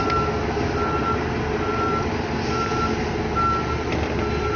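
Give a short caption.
Heavy vehicle's reversing alarm beeping.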